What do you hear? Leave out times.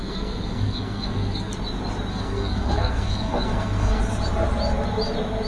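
Small birds chirping over and over, high and thin, over a steady low hum.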